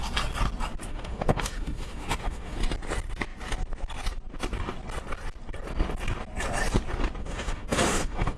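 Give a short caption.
Close-miked biting and chewing of a chunk of coloured frozen ice, a dense, continuous run of crunches and crackles.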